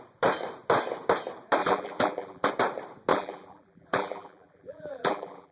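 Several handguns firing in quick, uneven succession, about a dozen shots from more than one shooter, thinning out over the last two seconds.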